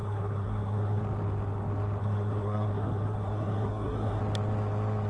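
Engine of a small wooden fishing boat running steadily under way: a constant low drone that holds one pitch throughout.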